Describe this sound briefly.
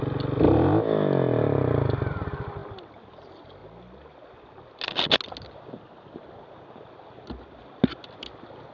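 Trials motorcycle engine running and revving hard as the bike climbs a rocky stream.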